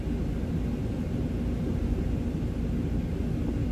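Steady low rumble of a semi truck's diesel engine, heard from inside the cab as the truck moves slowly.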